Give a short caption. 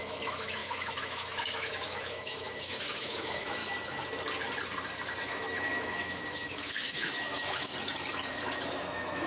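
Bathroom tap running into a sink.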